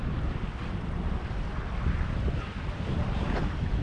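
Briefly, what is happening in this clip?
Wind buffeting the microphone, a low uneven rumble, over a soft wash of harbour water.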